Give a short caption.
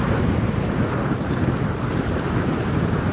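Wind buffeting the microphone, a steady low rumble, over the churn of a sportfishing boat motoring through choppy water with its wake breaking.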